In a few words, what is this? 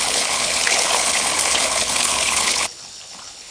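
water pouring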